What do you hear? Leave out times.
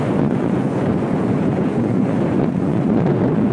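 Steady rush of wind and vehicle noise on the microphone of a camera riding in a moving vehicle that follows the race.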